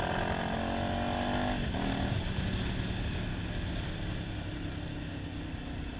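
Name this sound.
motorcycle engine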